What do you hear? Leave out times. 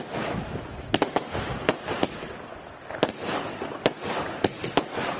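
Jorge Wenus JW08 consumer firework cake (25 shots, 20 mm calibre) firing: a rapid series of sharp reports over a continuous hiss.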